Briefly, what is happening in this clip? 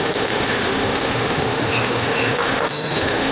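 Semolina-coated pomfret pieces shallow-frying in a little oil in a non-stick pan over low heat: a steady sizzle with scattered small crackles, over a faint steady low hum.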